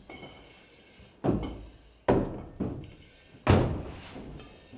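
Four heavy thuds and knocks in quick succession as firefighters in full turnout gear and SCBA air packs crawl through a doorway, their bodies, gear and air bottles hitting the floor, door and frame.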